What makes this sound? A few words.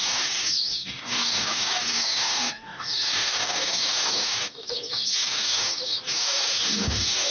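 spray can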